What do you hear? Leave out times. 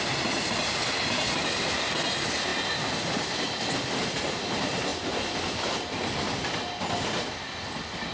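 A long container freight train passing at speed over rail joints: a fast, rhythmic clickety-clack of the wagons' wheels striking the joints, with a steady high tone over it for the first two-thirds.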